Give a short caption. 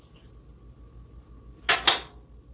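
Kitchen clatter of a saucepan and wooden spoon being handled on a gas stove.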